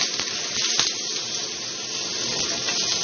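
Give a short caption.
Whole fish sizzling steadily as it fries in hot oil in a frying pan.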